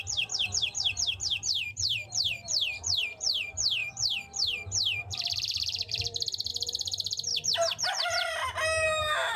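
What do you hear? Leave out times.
Domestic canary singing: long, fast trills of quick repeated high sweeps, broken by short pauses and changes of phrase.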